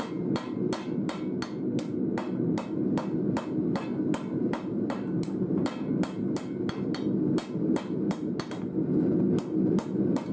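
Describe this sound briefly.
Hand hammer striking a red-hot steel knife blank, forged from an old file, on an anvil.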